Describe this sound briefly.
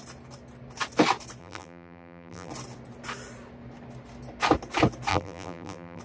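Irregular sharp clicks and knocks, several coming in quick clusters, over a faint low steady hum.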